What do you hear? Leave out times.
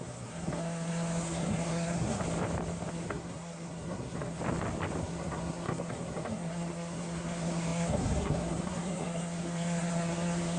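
Outboard motor running steadily at speed with a constant low hum, under a rush of wind and water noise.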